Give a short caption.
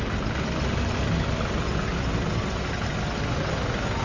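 A convoy of WWII military jeeps driving slowly past, their engines running steadily.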